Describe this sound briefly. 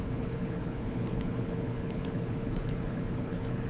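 Computer mouse clicking: about eight short, sharp clicks, each a quick double tick of press and release, spaced irregularly, over a faint steady hum.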